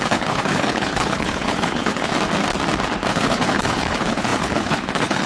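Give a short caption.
Fireworks display.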